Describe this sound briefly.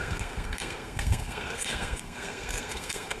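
Plastic hard-drive tray being handled and pressed onto a 3.5-inch hard drive's four mounting pins: scattered sharp clicks and taps of plastic against the drive's metal, about eight or nine, over a low rustle of handling.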